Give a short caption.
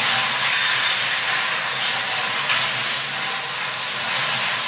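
Several hand-cranked wire lottery cages spinning.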